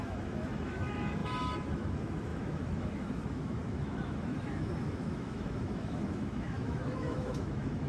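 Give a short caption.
Busy city street ambience.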